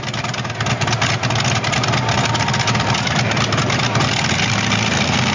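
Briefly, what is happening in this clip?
Supercharged modified pulling tractor engines running hard under load. The first tractor's engine note falls steadily as it comes off the pull.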